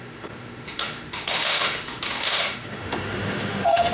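Cat crunching dry kibble from an automatic feeder's tray, in a few short bursts of crunching and clicks starting about a second in. A brief loud pitched sound comes near the end.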